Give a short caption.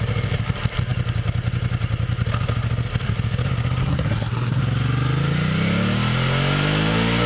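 Ducati ST4's 916 cc L-twin engine on the move. Its note climbs and drops several times as the bike accelerates and changes gear.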